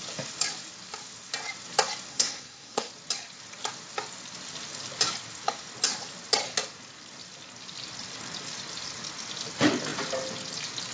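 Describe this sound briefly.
Metal spatula clanking and scraping against a metal wok as Chinese sausage, fish balls and green beans stir-fry over high heat, with a steady sizzle of frying underneath.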